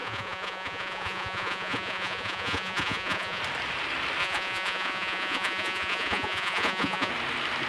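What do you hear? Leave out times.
HO-scale model trains running on the layout track: a steady hiss of small metal wheels rolling over the rails, growing louder as a train passes close by.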